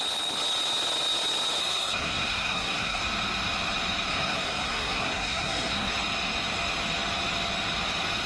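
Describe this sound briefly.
Steady whine and rush of jet aircraft engines, with several high tones held over a hiss.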